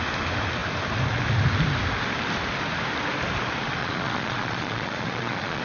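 Steady rushing outdoor background noise, with a few low rumbles in the first two seconds.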